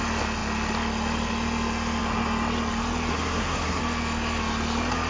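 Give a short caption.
Can-Am Outlander ATV engine running steadily while riding along a trail.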